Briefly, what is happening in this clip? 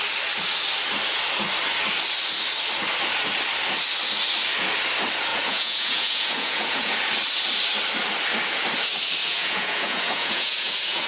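Two steam locomotives, J72 0-6-0 tank 69023 piloting LMS Stanier 2-6-0 42968, starting a freight train.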